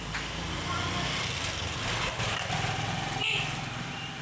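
Engine of a passing motor vehicle: a low rumble that swells and then fades away. A brief sharp, high-pitched sound comes about three seconds in.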